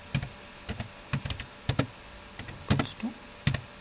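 Computer keyboard being typed on, irregular key clicks.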